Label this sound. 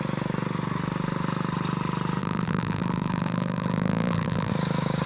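motorcycle engine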